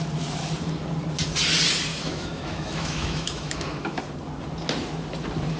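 A hand spray bottle squirting once, a short hiss about one and a half seconds in, among a few sharp clicks and knocks of handling, over a steady low hum.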